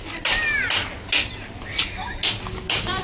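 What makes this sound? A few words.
knocking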